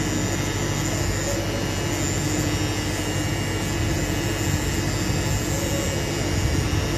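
Pen-style rotary tattoo machine running with a steady hum as it inks lettering into skin.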